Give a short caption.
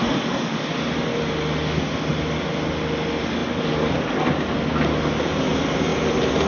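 Diesel engine of a Caterpillar excavator running steadily.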